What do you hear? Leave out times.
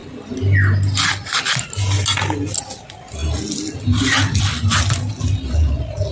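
Green brinjal being sliced on a bonti, a fixed curved blade: a series of short, crisp cutting strokes, in two clusters.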